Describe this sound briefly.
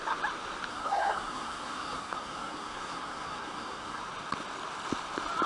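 Steady rushing of a small waterfall pouring into a river pool.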